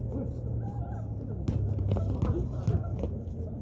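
A basketball bounced on an outdoor hard court: three loud thumps a little under halfway through, the last two close together.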